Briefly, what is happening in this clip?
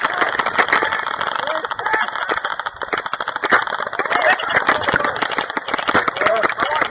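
Airsoft game in progress in open grass: a dense, continuous clatter of rapid clicks and rattles from airsoft guns firing and from running players and gear, with scattered distant shouts.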